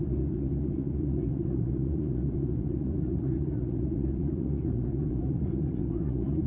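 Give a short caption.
Steady low cabin drone of a Boeing 737-800 on approach, the engine and airflow noise heard from inside the cabin at a window seat behind the wing.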